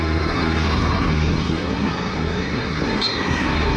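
Road traffic: a motor vehicle passing close by, its engine and tyre noise swelling about a second in and then holding steady. A short sharp click comes about three seconds in.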